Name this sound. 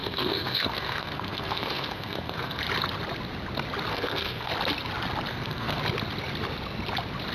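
water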